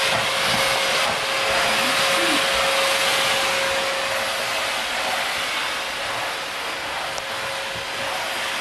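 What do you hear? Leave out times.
Vacuum cleaner running steadily as its nozzle is pushed over a carpet: a constant rushing hiss with a motor whine held at one pitch.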